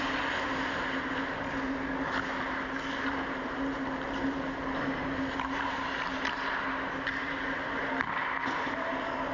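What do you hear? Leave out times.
Ice-hockey play: skate blades scraping and gliding on the ice, with scattered sharp clacks of sticks and puck, over a steady low hum.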